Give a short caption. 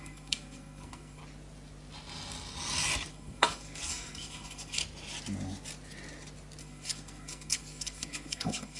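Small grub screws rubbed back and forth by hand on sandpaper to grind their ends flat.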